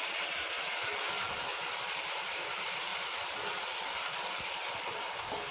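Freshly added chopped onion, tomato, garlic, green chillies and curry leaves sizzling in hot tempered oil as they are stirred with a wooden spatula: a steady frying hiss, the start of sautéing.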